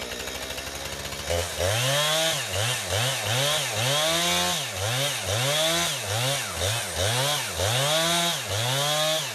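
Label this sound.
chainsaw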